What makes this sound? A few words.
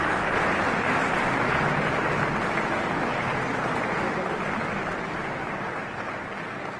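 applause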